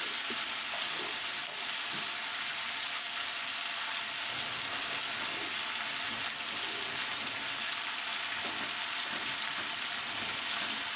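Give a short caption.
Sliced pork, potatoes, onion and carrot sizzling in hot oil in a pot while being stirred with chopsticks: a steady frying hiss with small clicks and pops now and then.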